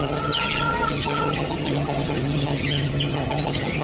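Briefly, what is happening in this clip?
Chickens calling.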